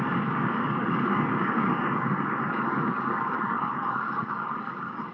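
Steady road and tyre noise of a car cruising at about 80 km/h, heard inside the cabin through the dashcam's microphone, easing slightly toward the end as the car begins to slow. A short knock comes right at the end.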